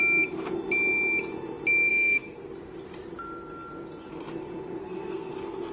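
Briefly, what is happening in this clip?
Tamiya 1/14 Mercedes-Benz Actros 1851 RC truck's sound unit playing a diesel truck engine through its small speaker, the engine swelling and easing again and again as it is throttled.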